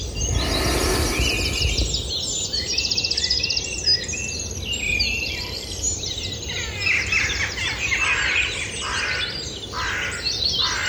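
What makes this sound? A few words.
birds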